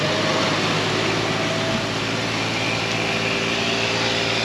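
Toyota Prado's V6 petrol engine pulling steadily as the 4WD drives off through soft sand on tyres aired down to 15 psi, moving without bogging down. The engine note sets in at the start and holds an even pitch.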